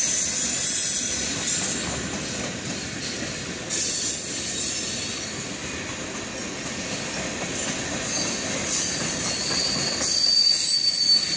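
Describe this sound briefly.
Freight cars of a long mixed freight train (boxcars, tank cars, covered hoppers) rolling past close by: a steady rumble of steel wheels on the rails, with thin high wheel squeal drifting in and out.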